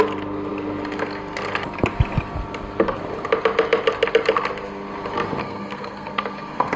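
Frozen berries clicking and rattling as they are spooned into the feed chute of a running Omega Sana EUJ-707 auger juicer. A quick run of clicks comes about three and a half seconds in.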